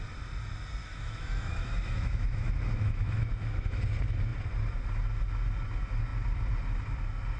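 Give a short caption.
Yamaha motorcycle engine running at speed through a series of curves, its pitch rising and falling with the throttle, under a heavy rumble of wind on the microphone.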